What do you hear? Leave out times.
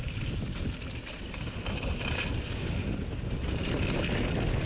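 Mountain-bike descent heard from a camera on the rider: steady wind rush on the microphone with tyres rolling over a gravelly dirt trail and many short clicks and knocks as the hardtail cross-country bike rattles over bumps.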